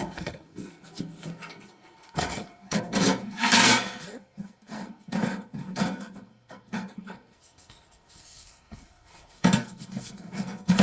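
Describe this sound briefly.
Handling clatter as bricks and a small sheet-metal tent wood stove are set down and its stove pipe is fitted: irregular knocks and scrapes.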